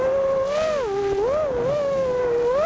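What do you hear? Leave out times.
A small, high-revving motor whining continuously.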